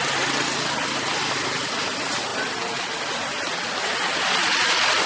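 Street traffic: motor scooters and cars running past in a steady hiss of road noise that swells near the end as one goes by.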